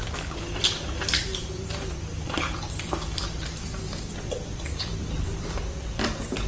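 Close-up chewing and biting of a cooked chicken piece from chicken biryani: faint, scattered mouth clicks and smacks.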